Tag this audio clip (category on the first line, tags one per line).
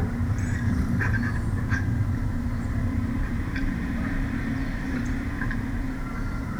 Soundscapes > Nature
phenological-recording
nature
Dendrophone
raspberry-pi
weather-data
data-to-sound
sound-installation
natural-soundscape
modified-soundscape
alice-holt-forest
artistic-intervention